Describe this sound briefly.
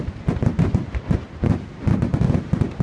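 Fireworks display: aerial shells bursting in a rapid, unbroken barrage of bangs and crackle.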